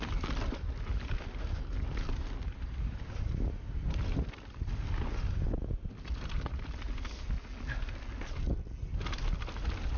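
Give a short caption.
Mountain bike descending a rough trail at speed: wind rushing over the microphone, with the rattle and crunch of tyres and frame over rocks and dirt.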